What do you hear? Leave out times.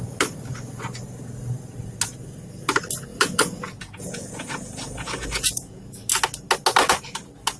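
Irregular small clicks, taps and scrapes of a screwdriver and the laptop's plastic and metal case parts being handled during disassembly.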